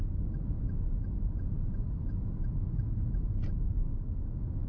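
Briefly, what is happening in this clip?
In-cabin sound of a 2021 Perodua Ativa 1.0 Turbo cruising: its three-cylinder turbo engine and the tyres make a steady low rumble.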